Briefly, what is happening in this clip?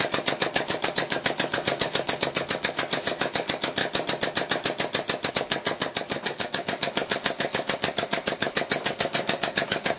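Air-over-hydraulic shop press pump chattering in rapid, even pulses as the ram drives a keyway broach through a bead roller die blank.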